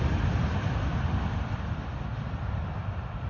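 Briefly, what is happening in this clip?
Twin-engine widebody jet airliner rolling past along the runway.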